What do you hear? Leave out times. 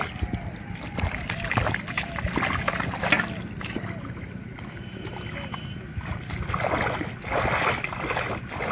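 Squelching and splashing of bare feet and hands in shallow muddy water: wading steps through the mud.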